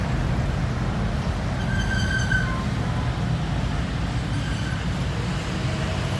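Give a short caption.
Steady low rumble of outdoor background noise.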